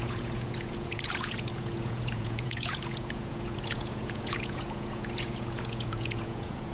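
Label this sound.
water lapping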